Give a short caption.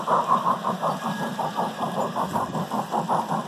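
G-scale battery-powered model steam locomotive and its freight cars running past on the track.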